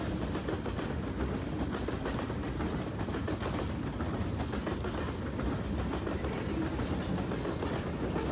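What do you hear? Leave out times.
Freight cars of a passing New York, Susquehanna & Western train rolling by close up: a steady rumble and rattle of wheels on rail.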